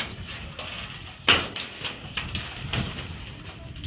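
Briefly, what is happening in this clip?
Scuffs and knocks on a corrugated metal roof sheet as a hand grabs a kitten scrambling on it.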